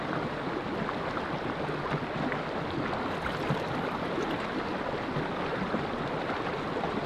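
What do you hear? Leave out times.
Steady rush of a shallow, rocky river flowing.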